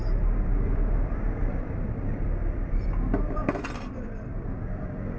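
A short run of light metallic clicks about three and a half seconds in, as metal tweezers handle the small charging-port connector and board, over a steady background hum.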